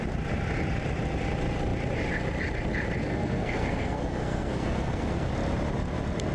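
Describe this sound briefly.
Onboard sound of a rental go-kart at speed: the small engine's note rises and falls as it accelerates and slows for corners, under a loud, steady rushing noise.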